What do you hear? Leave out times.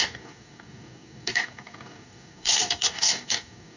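Small rough stones clinking against each other and a glass mirror tray as they are set in place.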